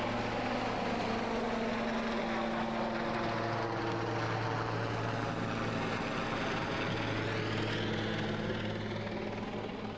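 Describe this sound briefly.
Helicopter taking off, its rotor and engine running loud and steady with shifting, sweeping tones as it moves.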